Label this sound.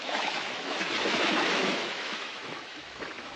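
sea waves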